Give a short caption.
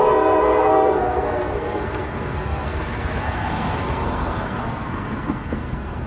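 CSX diesel locomotive's multi-chime air horn sounding the grade-crossing signal: two long blasts, one short and one long. This pattern is the warning for the approach to a public road crossing.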